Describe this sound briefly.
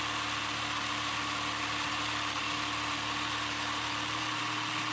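LEGO model of a Toyota 4A-GE engine running under its electric LEGO motor: a steady whirr with the clatter of the plastic crank, pistons and belt-driven cams.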